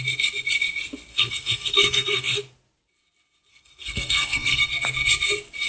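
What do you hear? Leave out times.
Steel-wool dish scourer rubbed back and forth in rapid short strokes with bar-soap shavings over the ridged, burnt base of a frying pan, scouring off the baked-on residue.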